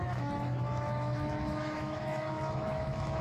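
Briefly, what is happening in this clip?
High-performance car accelerating hard, its engine pitch climbing and stepping through several upshifts.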